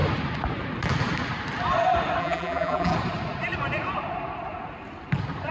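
Volleyball being hit: sharp smacks of hands on the ball, a pair about half a second in and another near the end, ringing in a large echoing sports hall. Players call out between the hits, one long call around the middle.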